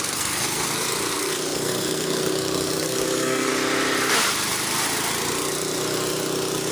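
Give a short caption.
Small gas engine of a chipper-shredder running steadily while cod racks are fed through and ground into chum.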